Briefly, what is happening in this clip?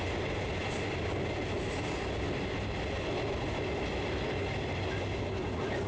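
JR West 115 series electric train running along the rails, heard from the front cab: a steady low hum and rumble of wheels on track.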